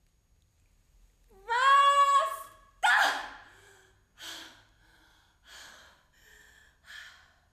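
A woman's voice without words: a high, held vocal cry lasting about a second, then a loud breathy outburst, followed by four short breathy gasps about a second apart.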